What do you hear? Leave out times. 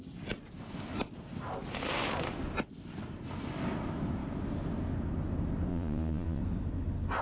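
Fireworks going off.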